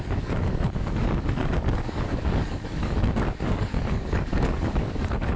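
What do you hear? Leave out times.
Wind buffeting the microphone at the window of a moving passenger train, over the train's steady low rumble as it runs at speed.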